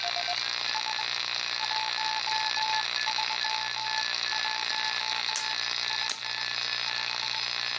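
Hammarlund HQ-110A shortwave receiver's speaker hissing with band noise and hash, which is probably mostly from fluorescent and LED lighting, while a faint Morse code (CW) signal keys on and off as a steady tone. Two sharp clicks about five and six seconds in.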